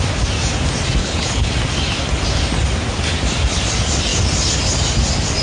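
Steady low background rumble with soft, irregular knocks from hands handling a USB cable, and faint high chirping in the background.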